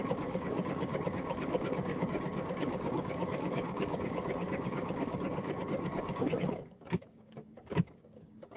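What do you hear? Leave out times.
Computerized embroidery machine stitching out a design, a steady run of rapid needle strokes with a constant hum.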